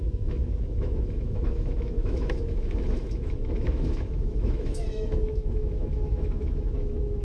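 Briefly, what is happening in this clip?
Cab interior of an EP20 electric locomotive running at speed: a heavy, steady rumble of wheels on rail with a constant whine that sinks slightly in pitch as the train slows on its approach. Scattered sharp clicks and knocks come from the track.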